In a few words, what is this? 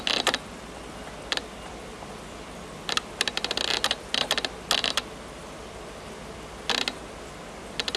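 clicking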